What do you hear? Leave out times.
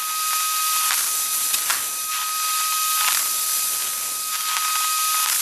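MIG arc of an automatic bore welder building up the inside of a bore with weld: a steady hiss and crackle with sharp pops at irregular intervals, over a steady high-pitched tone.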